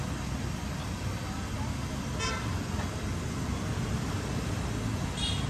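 Steady roadside traffic noise mixed with the hiss of jalebi frying in a wide kadai of hot oil. Two short vehicle-horn toots come about two and a half and five and a half seconds in.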